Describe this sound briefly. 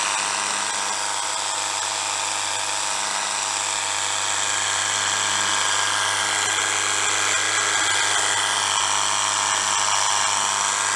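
Spear & Jackson cordless handheld pressure washer running continuously: its small electric pump motor whines steadily under the hiss of the water jet spraying onto the bike.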